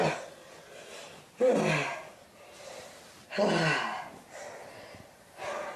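A person's wordless vocal exclamations: three loud calls about two seconds apart, each dropping in pitch, then a fainter one near the end, with breathing between.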